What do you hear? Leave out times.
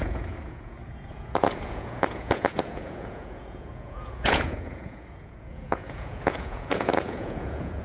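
1.4G close-proximity fireworks going off: about thirty sharp reports at irregular intervals, often several in quick succession, over a steady low rumble.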